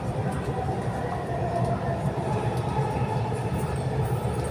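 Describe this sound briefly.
Dubai Metro train running at speed, heard from inside the carriage: a steady low rumble with faint humming tones above it.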